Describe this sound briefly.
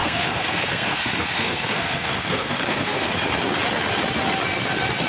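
Band sawmill blade cutting lengthwise through a dry bengkirai (yellow balau) log, a steady, even noise of blade in hardwood that runs without a break.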